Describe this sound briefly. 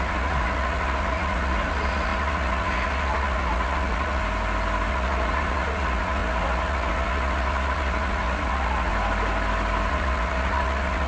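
A steady, unchanging low machine hum with a few faint steady tones above it.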